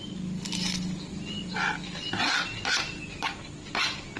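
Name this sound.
spoon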